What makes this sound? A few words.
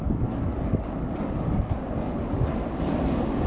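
train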